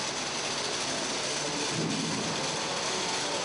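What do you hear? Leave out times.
Automated car-wash machinery running: a rotating side brush scrubbing a car's wheel and lower body while water sprays, heard as a steady hiss with a faint high motor whine.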